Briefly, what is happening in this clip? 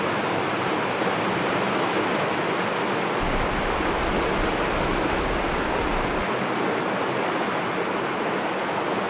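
Slaná river rushing over rapids, a steady, even rush of water.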